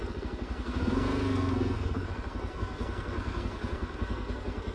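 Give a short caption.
Suzuki DR-Z400SM's single-cylinder four-stroke engine running under the rider on a rough dirt track, with an even pulsing beat.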